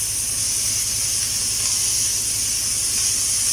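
Chicken skewers sizzling steadily in a hot grill pan on a gas hob while being brushed with marinade, with a low steady hum underneath.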